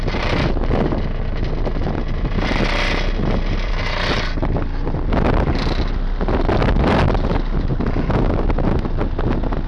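Sundown Audio SA-12 12-inch subwoofer in a pickup truck playing a very low bass track, which the owner puts at about 28 Hz, loud enough to flex the truck's tailgate. Wind gusts buffet the microphone.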